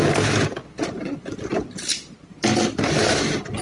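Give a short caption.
Hard clear plastic accessory case being handled and opened: irregular plastic rattles, clicks and rustles, with short pauses between them.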